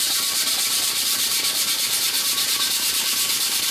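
220-grit sandpaper rubbed briskly back and forth by hand over a painted stainless-steel Hydro Flask, about four strokes a second, scuffing off the top layer of paint.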